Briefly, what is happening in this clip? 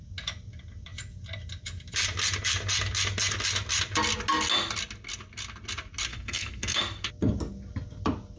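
Metal clinks and knocks from fitting a front axle shaft into a Ford Focus transaxle and handling its bracket and hand tools.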